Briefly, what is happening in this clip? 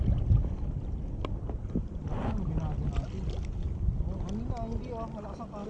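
Wind buffeting the microphone and water splashing against the side of an inflatable boat, with a few brief faint voices.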